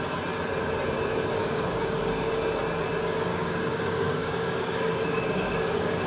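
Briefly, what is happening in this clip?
Counter-rotating brush (CRB) carpet machine running while it is pushed across the carpet, its two brushes spinning in opposite directions to agitate pre-spray into the pile. It makes a steady whir with a constant mid-pitched hum.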